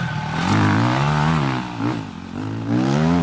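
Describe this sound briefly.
Enduro motorcycle engines revving hard off-road, several bikes heard in turn. The pitch rises and falls over and over as the riders work the throttle up rough climbs.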